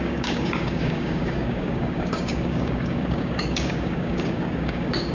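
Metal tongs and kitchen scissors clicking and clinking against a seafood hot pot while the seafood is cut up: about seven sharp clicks, spread irregularly over a steady low background hum.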